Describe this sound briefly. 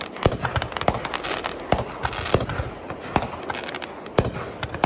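Fireworks shooting up and bursting.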